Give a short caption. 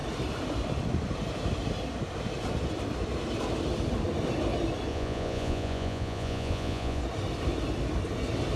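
A freight train's open-top gondola wagons rolling past close by: a steady rumble of steel wheels on rail with a repeated clickety-clack from the passing wheelsets.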